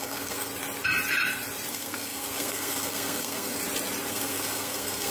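Oil sizzling in a frying pan around pork meatballs and chopped scallion whites, stirred with wooden chopsticks. There is a short sharp knock about a second in.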